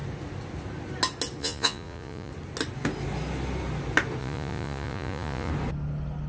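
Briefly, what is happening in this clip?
Metal spoon and tin of Milo powder clinking.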